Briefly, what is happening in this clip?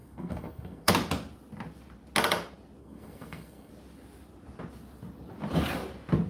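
Plastic water-container drawer of an Indesit IDC8T3 condenser tumble dryer being pulled out and slid back in: a run of separate knocks and sliding scrapes.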